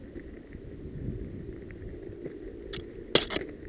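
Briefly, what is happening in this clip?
Mountain bike riding along a dirt singletrack, heard from a helmet-mounted camera: a steady low rumble of wind and tyre noise on the microphone.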